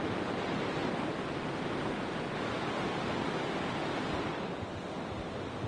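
Water released through a dam's open gates, churning and foaming in the tailwater below: a steady, loud rushing that eases slightly after about four and a half seconds.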